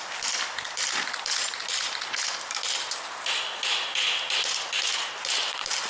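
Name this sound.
footsteps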